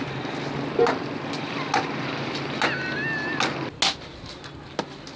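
Hatchet chopping firewood into kindling on a wooden block: seven sharp strikes, about one a second, the loudest a little after four seconds.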